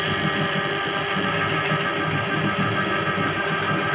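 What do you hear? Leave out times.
Motorised drain-cleaning machine running steadily, turning its coiled spring cable in a clogged drain to clear the blockage, with an occasional brief knock.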